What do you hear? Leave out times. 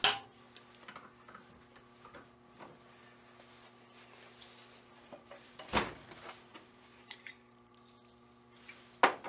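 Small metal parts clinking and clicking as they are handled at a steel bench vise while a plug is reset for tapping. There are scattered light clicks.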